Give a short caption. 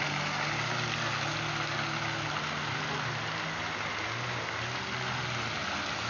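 Steady splashing of a garden fountain's water jets, with a low, steady engine drone underneath.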